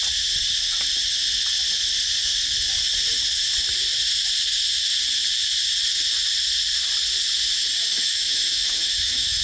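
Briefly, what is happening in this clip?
Steady, high-pitched chorus of insects droning without a break.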